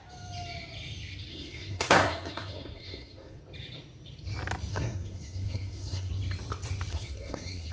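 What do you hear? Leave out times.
Three sharp cracks of slingshot shots striking a wooden box target and the cup set on it.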